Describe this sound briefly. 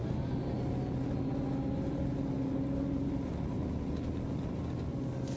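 Bus engine running, heard from inside the passenger cabin: a steady low drone with a hum.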